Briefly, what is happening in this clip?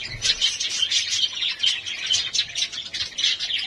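Pet budgerigars chirping and chattering continuously, a dense twittering that never breaks.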